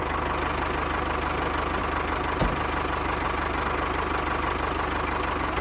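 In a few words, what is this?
tractor engine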